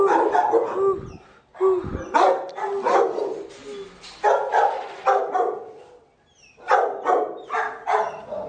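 Shelter dogs barking in their kennels, a string of repeated barks that come quickest near the end, in a hard-walled kennel corridor.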